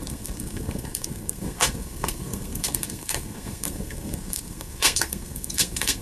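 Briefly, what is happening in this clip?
Wood logs burning in a fireplace, crackling: a steady low rush of flame with irregular sharp pops and snaps.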